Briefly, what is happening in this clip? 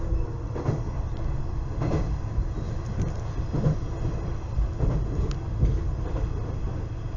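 Two-car KiHa 110 series diesel railcar running along the line, heard from inside its rear cab: a steady low rumble with wheel clicks over the rail joints.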